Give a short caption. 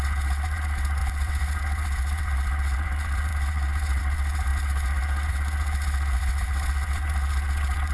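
ATV engine running close by, fitted with snow tracks, with a steady low drone.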